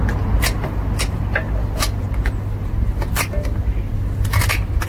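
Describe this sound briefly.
Scissors snipping through sunflower stems: a scattered series of short, sharp clicks, some in quick pairs.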